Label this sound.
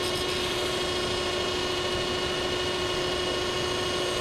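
belt grinder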